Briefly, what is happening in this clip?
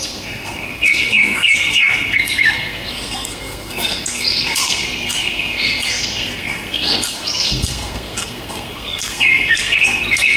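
A bird chirping in quick runs of short notes, several times, over faint crunching of crisp green mango being chewed.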